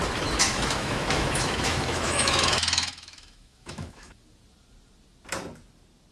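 Motorised garage door opening: a steady mechanical rattle and hum for about three and a half seconds that then stops. Two brief soft knocks follow.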